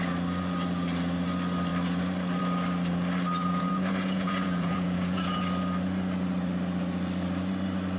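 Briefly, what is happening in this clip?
Diesel engine of a Caterpillar hydraulic excavator running under load, its pitch dipping briefly as the hydraulics take up the work, with loose limestone scraping and clattering.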